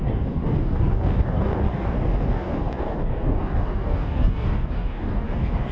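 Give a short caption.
Strong mountain wind buffeting the microphone: a loud, low rumble that wavers with the gusts.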